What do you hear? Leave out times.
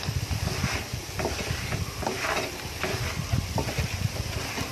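Wooden spatula stirring and scraping syrup-coated boondi around a metal pan while mixing it for laddu.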